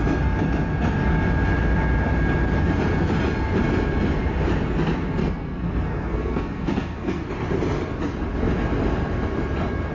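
Freight train cars (a covered hopper, then autoracks) rolling past at close range: steady rumble of steel wheels on rail with repeated clickety-clack over the rail joints, and a faint steady whine above it.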